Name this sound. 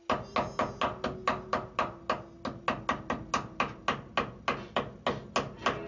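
hammer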